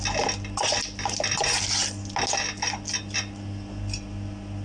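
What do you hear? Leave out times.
A spoon stirring paneer cubes through a thick spice marinade, scraping and clinking irregularly against a stainless steel bowl.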